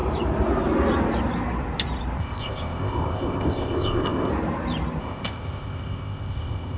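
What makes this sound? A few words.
bird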